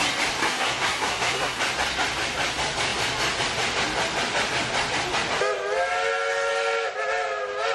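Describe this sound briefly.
Dollywood Express steam locomotive chuffing steadily with rapid, even beats.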